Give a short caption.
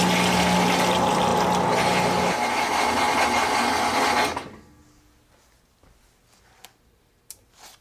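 Whirlpool top-load washer's drain pump running with a steady whine, water gushing out of the drain hose into the standpipe.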